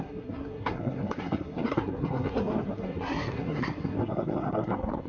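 Passenger coach wheels rumbling and clattering over rail joints and pointwork, with many short irregular clicks, heard from the window of the moving coach.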